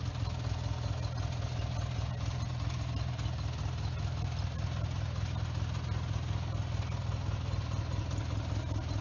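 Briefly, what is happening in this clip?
18 hp Briggs & Stratton opposed-twin flathead engine of a lawn tractor idling steadily with a fast, even exhaust beat.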